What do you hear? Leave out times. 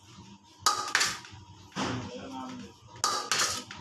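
Metal spatula knife scraping and clinking against a stainless-steel mixing bowl and a metal cake turntable while cream is scooped and spread on a cake, in about five separate scraping bursts.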